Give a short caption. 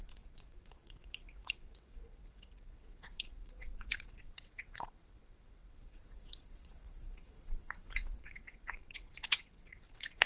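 A tabby cat eating wet cat food from a glass dish, close up: an irregular run of short, wet clicks as it laps and chews.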